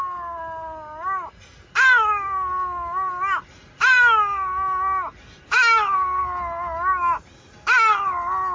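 A Pomeranian howling: five drawn-out howls about a second and a half each, with short gaps between them. Each begins sharply, slides down in pitch and curls upward at the end.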